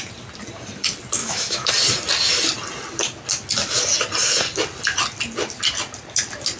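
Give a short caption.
Close-up eating sounds: wet chewing and lip smacking, with many short clicks and smacks as hands pick through food on a plate.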